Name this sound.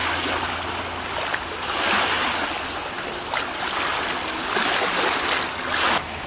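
wind and waves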